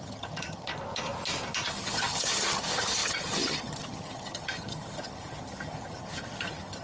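Metal clicks and clanks from a wheeled deer cart being handled and set up, with a stretch of rustling in dry grass about two and a half seconds in.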